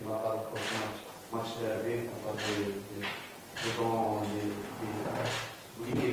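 Speech only: a man talking into a microphone in short phrases.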